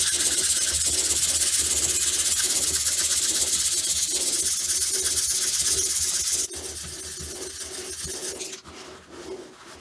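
400-grit sandpaper rubbed in quick back-and-forth strokes over a 3D-printed plaque of Bronzefill, a bronze-filled PLA, smoothing off the rough surface left by coarser sanding. The loud rasping stops suddenly about six and a half seconds in, followed by quieter rubbing.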